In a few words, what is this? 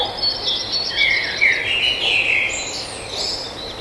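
birds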